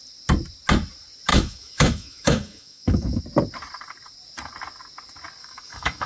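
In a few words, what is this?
hammer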